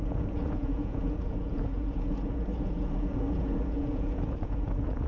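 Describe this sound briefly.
Steady wind rumble on the microphone of a handlebar-mounted camera on a road bike riding at speed, with a steady hum of bicycle tyres rolling on asphalt.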